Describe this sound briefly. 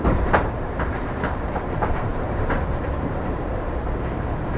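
City bus driving, heard from inside: a steady low rumble of engine and tyres.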